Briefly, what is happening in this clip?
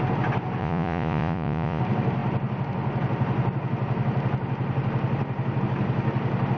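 A big rig's diesel engine running steadily at cruise, heard from inside the cab with road noise: an even low drone that neither rises nor falls.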